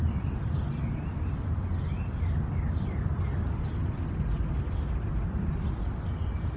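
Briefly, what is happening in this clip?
Backyard ambience: a steady low rumble with small birds chirping again and again.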